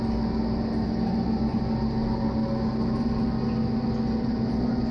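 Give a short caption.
Steady low mechanical hum with a few held tones.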